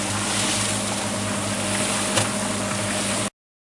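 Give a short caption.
Concrete mixer running with a sand and cement mix churning in its turning drum: a steady motor hum over the rushing of the mix, with a few sharp knocks.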